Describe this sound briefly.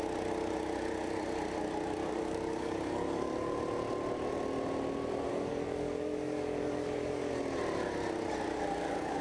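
Go-kart's small engine running hard as the kart laps, its pitch climbing and dropping as it speeds up on the straights and slows for the corners.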